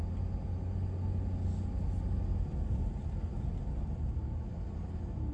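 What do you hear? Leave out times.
Steady low rumble of a car on the move: road and engine noise heard from inside the cabin.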